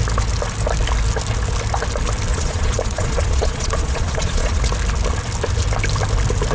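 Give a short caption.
Water trickling steadily into a small pond, with many small plinks of drops and a low rumble underneath.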